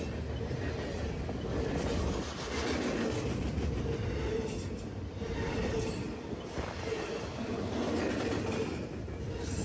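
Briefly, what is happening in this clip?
Intermodal freight train of container well cars rolling past close by: continuous loud rumble of steel wheels on rail, with repeated sharp wheel clacks and a steady tone running under it.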